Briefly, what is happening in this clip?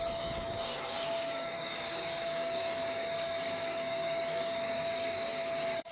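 Canister vacuum cleaner running steadily: a loud airflow rush with a steady high motor whine, broken by three very short dips.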